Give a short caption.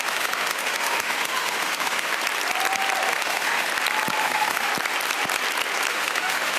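Theatre audience applauding steadily, a dense even clapping.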